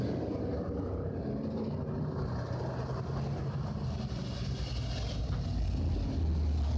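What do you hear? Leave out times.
IMCA Modified race cars' V8 engines running at low throttle as the cars circle slowly under caution.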